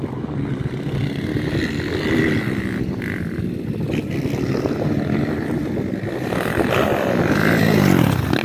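Motocross dirt bike engine revving on a dirt track, its pitch rising and falling with the throttle, louder and climbing in pitch near the end as the bike comes closer.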